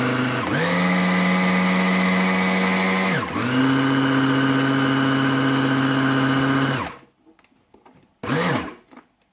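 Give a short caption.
Philips HR7762/90 food processor driving its blender jar, running quietly with its gears freshly cleaned and regreased: a steady, even motor whine.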